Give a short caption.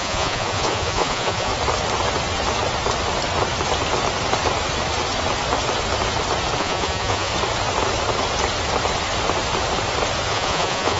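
Rain falling steadily, a faint, even patter of many drops.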